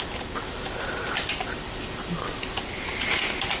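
Computer keyboard keystrokes: a handful of scattered, unhurried key presses while a short command is typed, over a steady background hiss.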